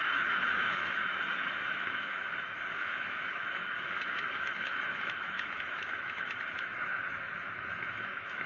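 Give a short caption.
Steady rushing wind and road noise of a mountain bike descending fast on asphalt.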